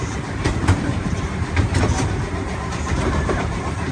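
Steady low rumble of a moving amusement-ride vehicle, with a few clicks and knocks.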